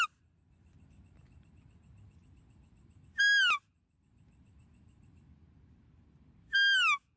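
A high-pitched deer call, given three times about three and a half seconds apart; each call is a short held note that drops in pitch at the end.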